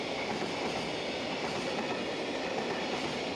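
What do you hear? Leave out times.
A freight train hauled by an EF210 electric locomotive running past with a long string of container wagons.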